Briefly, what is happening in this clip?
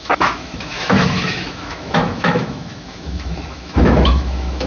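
Clacks and knocks of an electric oven's door and metal baking tray being handled.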